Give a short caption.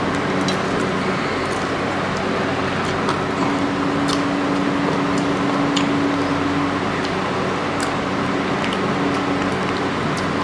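Eating sounds from hands mixing rice and pulling at prawns on plates, and chewing, heard as scattered small clicks and squishes over a steady mechanical hum.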